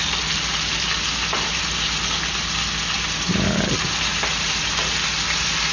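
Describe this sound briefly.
Raw chicken and steak pieces sizzling steadily in a hot frying pan.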